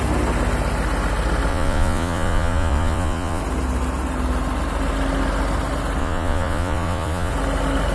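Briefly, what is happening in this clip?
Case single-drum road roller's diesel engine running steadily as the machine drives over gravel and rubble, with a deep rumble throughout.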